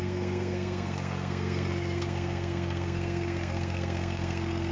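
Valmet 65 ID tractor's diesel engine running steadily, pulling a three-disc plough through the soil.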